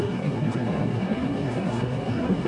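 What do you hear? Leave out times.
Inside an old X10 electric commuter train running at speed.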